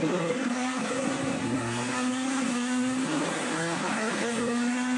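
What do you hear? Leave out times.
Renault Clio 182's 2.0-litre four-cylinder engine, with a home-made cone-filter induction kit, heard from inside the cabin under load.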